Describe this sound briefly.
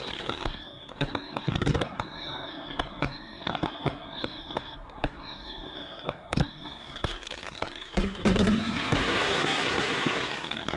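A fireworks barrage: a rapid, irregular series of sharp bangs from aerial bursts.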